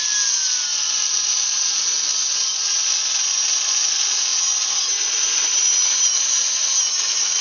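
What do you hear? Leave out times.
Angle grinder with an abrasive cut-off disc cutting through steel chain links held in a vise. It runs in two bursts, each spinning up with a rising whine and winding down with a falling one.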